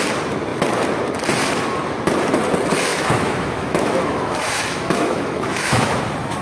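Many fireworks going off at once: aerial shells bursting overhead in a dense, unbroken barrage of bangs and crackles.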